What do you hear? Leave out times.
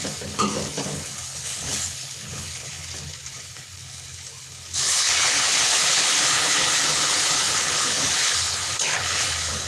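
Tomato-onion masala and drumstick pieces frying in a metal kadai, stirred with a metal spatula that clicks and scrapes against the pan.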